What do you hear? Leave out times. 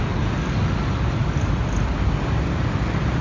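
Steady, loud rumble of wind buffeting the microphone and motorcycle engines running while riding among many motorcycles in slow traffic.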